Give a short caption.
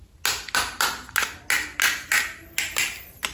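Plastic toy knife cutting through velcro-joined toy fruits and vegetables, the velcro tearing apart in clusters of crackly rasps, with clicks and taps of plastic pieces against each other.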